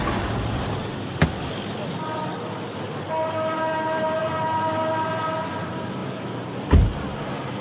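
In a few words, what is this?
car door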